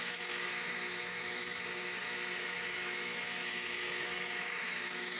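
Radio-controlled helicopter hovering, its motor and rotor blades running at a steady, unchanging pitch with an even hiss on top, held in a test hover while its hover is being adjusted.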